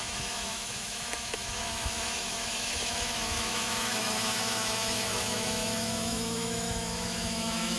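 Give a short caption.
Hubsan H501S quadcopter's motors and propellers buzzing in flight, the pitch drifting up and down as it manoeuvres.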